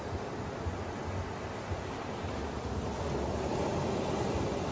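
Ocean surf, a steady rushing noise of waves.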